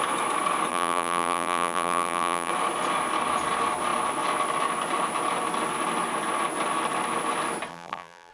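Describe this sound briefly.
TV-7M school lathe running steadily while a thin twist drill in its chuck bores a pilot hole through a clamped steel angle.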